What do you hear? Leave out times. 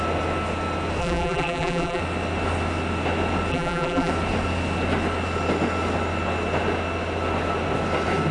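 KiHa 11 diesel railcar under way, heard from inside the passenger cabin: a steady low engine drone with wheel-on-rail running noise.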